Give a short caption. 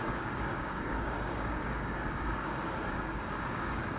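Bajaj Pulsar motorcycle riding at speed: steady engine and wind noise, with a few sharp knocks.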